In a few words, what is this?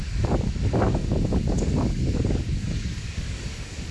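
wind, golf club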